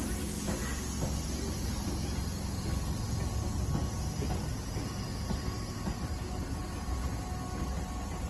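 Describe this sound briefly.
Tobu Urban Park Line electric commuter train moving slowly along the track, giving a steady rolling noise of wheels and running gear.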